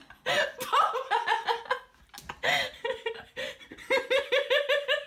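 A woman laughing in several bursts, the last a quick, even run of 'ha-ha' pulses.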